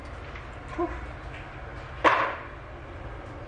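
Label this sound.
perfume spray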